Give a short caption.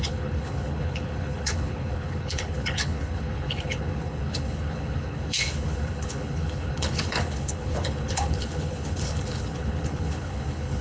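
Abalone being scrubbed with a brush in a stainless steel bowl under a running tap.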